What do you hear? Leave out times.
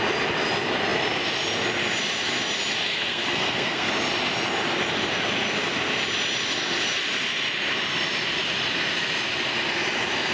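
Boeing 737-300's CFM56 turbofan engines running at idle with a steady whine.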